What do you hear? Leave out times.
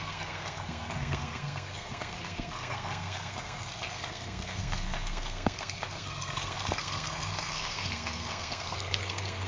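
Potato-and-varai bhaji batter deep-frying in hot oil: a steady sizzling and bubbling.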